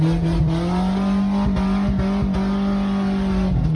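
1997 Nissan's engine revved high and held there while driving off-road, heard from inside the cab. A few knocks come about two seconds in, and the revs start to drop near the end.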